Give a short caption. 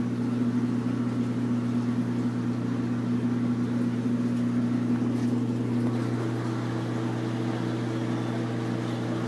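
Steady hum of aquarium pumps and filtration equipment running, with a faint wash of moving water.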